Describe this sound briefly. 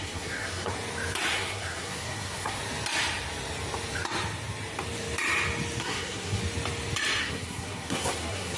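Hammer or mallet knocks on the aluminium housing of a Volkswagen Polo 5-speed manual gearbox, about nine irregularly spaced strikes, each with a short metallic ring.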